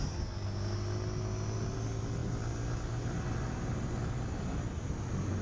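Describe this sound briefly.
Motorcycle running steadily under way, its engine hum mixed with road and wind noise, with a thin high whine above it.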